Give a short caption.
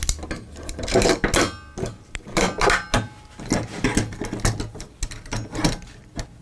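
Quarter-inch steel plate being set down on a workbench and clamped with Festool bench clamps: a series of irregular metallic clanks, knocks and clicks as the plate shifts and the clamps are fitted and tightened.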